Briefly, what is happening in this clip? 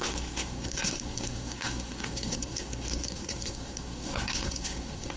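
Paper pages of a hardcover comic book being flipped by hand: faint, irregular rustles and sharp paper flicks.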